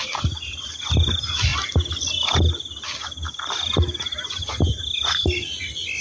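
Steady high-pitched insect trilling, with about eight soft, uneven thumps of footsteps on mown grass over it.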